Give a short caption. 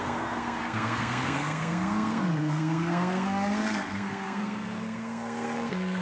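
Several supercars accelerating hard away one after another, their engines rising in pitch and dropping back at each upshift, in a run of separate clips.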